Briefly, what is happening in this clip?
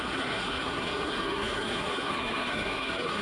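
Steady cockpit noise of a Fokker 100 airliner in flight: an even rush of airflow and engine and air-conditioning hum, with a faint high steady tone.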